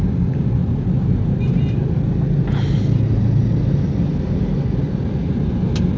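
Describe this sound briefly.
Steady low road rumble inside the cabin of a moving Toyota Prius.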